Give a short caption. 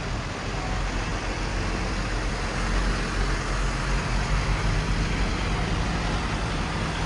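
Road traffic: a heavy vehicle's engine running.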